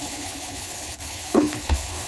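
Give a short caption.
Tap water running into the vanity sink basin above the pop-up drain, a steady hiss, with a few short knocks.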